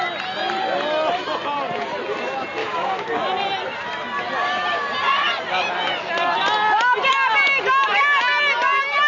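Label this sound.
crowd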